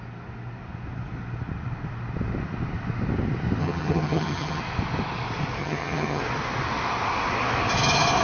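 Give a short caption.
Two Stadtbahn light-rail trains passing one after the other on ballasted track, their wheels running on the rails. The first grows louder to a peak as it goes by.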